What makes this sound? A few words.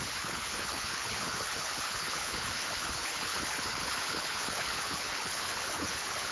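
floodwater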